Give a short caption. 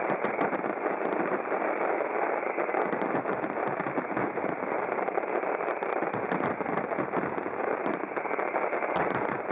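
Fireworks finale: a dense, unbroken barrage of aerial shell bursts and crackling, the bangs following so fast that they run together into one continuous rattle at a steady loud level.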